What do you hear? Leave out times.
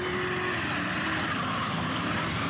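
Supercharged V8 of a 1971 Dodge Demon rumbling low.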